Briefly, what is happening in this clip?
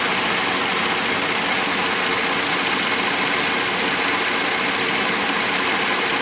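2016 Cadillac SRX's V6 idling with the hood up and the air conditioning on max, a steady, even running noise with no change.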